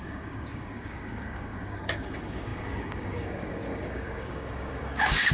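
A quiet low rumble with one light tick about one and a half seconds in, then near the end a custom Modenas Jaguh chopper motorcycle's engine suddenly comes in loud and keeps running.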